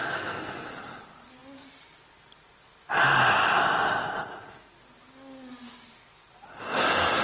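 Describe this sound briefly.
A performer breathing loudly and forcefully as a vocal warm-up: four long, noisy breaths, each starting sharply and fading away, the first two back to back.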